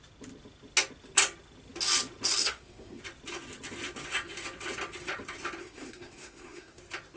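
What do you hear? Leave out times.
Hand tools and metal parts clinking, tapping and scraping at irregular intervals as a motorcycle fuel tank is bolted down with washers and bolts onto its rubber mounts.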